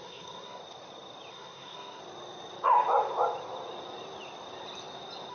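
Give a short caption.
Rural outdoor ambience.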